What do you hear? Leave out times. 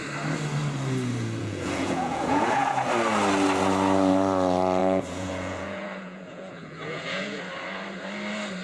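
Rally cars accelerating hard through a hairpin, one after another, their engines rising and falling in pitch with each rev and gear change.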